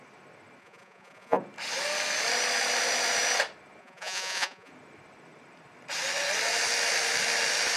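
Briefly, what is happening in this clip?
Cordless drill boring screw holes into a clarinet joint for a thumb rest plate.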